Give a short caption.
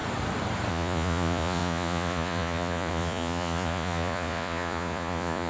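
Steady, fairly loud noise of dense multi-lane highway traffic.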